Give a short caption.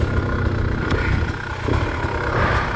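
Enduro dirt bike engine running hard under a rider.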